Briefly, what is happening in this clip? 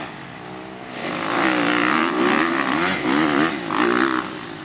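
Motocross dirt bike engine revving up and down as it rides past, its pitch rising and falling repeatedly.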